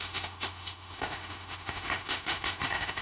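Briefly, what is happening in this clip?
Knife whittling a stick of green wood into a peg.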